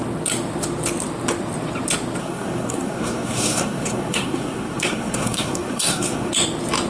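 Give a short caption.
Close-miked chewing of sauced chicken wings.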